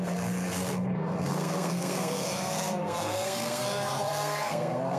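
Several derby cars' engines running together, their pitches rising and falling as drivers rev and lift off, with a steady low drone from idling engines beneath.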